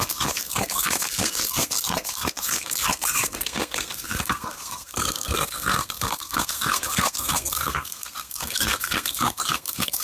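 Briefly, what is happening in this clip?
Hard white chalk chunks bitten and chewed right at the microphone: dense, continuous crunching made of many sharp cracks.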